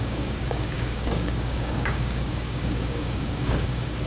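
Two short, high squeaks of a marker drawn on a glass lightboard, about a second in and again near the end, with a faint tick between them over quiet room tone.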